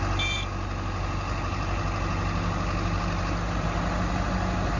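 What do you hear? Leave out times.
Diesel engine of a JCB 3DX backhoe loader running steadily with a deep drone while it holds itself up on its boom and bucket.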